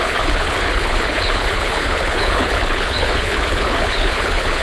michelau, river sauer
At the river sauer, the sound of the floating water - Coming from the nearby station and reflecting on the water - the sound of a train driving into the station and a french announcement followed by the constant river sound and some birds chirping inside the forest.
Michelau, Fluss Sauer
Am Fluss Sauer, das Geräusch von fließendem Wasser. Vom nahen Bahnhof kommend und im Wasser spiegelnd. Das Geräusch von einem Zug, der in den Bahnhof einfährt und eine neue Durchsage, gefolgt von einem konstanten Flussgeräusch und einigen Vögel, die im Wald zwitschern.
Michelau, rivière Sauer
Sur la rivière Sauer, le bruit de l’eau qui coule – En provenance de la station proche et se répercutant sur l’eau – le bruit d’un train entrant en gare et une annonce en français suivie du bruit continu de la rivière et quelques oiseaux gazouillant dans la forêt.
Project - Klangraum Our - topographic field recordings, sound objects and social ambiences